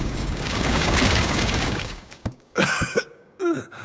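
A swelling rush of noise that dies away about two seconds in, followed by an elderly man's short, strained gasps and grunts as he struggles to move.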